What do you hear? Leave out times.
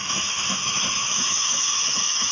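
Espresso machine steam wand hissing as it blows steam into a glass of water.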